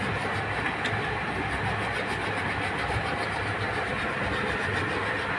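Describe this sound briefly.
Steady rumbling background noise at an even level, with no yowls or hisses from the wrestling cats.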